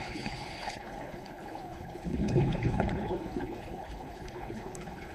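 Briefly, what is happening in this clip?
Scuba diver breathing through a regulator underwater: a hiss on each inhalation.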